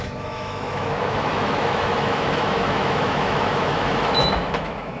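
Trotec portable air conditioner switched on: a short high beep from its control panel, then its fan starting up and running with a steady rush of air. A second beep comes near the end, after which the fan noise falls away.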